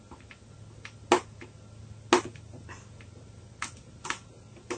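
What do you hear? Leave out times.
Marker being traced along the edge of a plastic dehydrator tray over plastic craft canvas, its tip scratching and clicking across the plastic mesh. A few scattered clicks come first.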